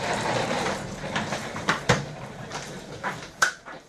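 Dressing-room hubbub of noise and voices, broken by several sharp hand slaps. The loudest come about one and a half seconds in and near the end.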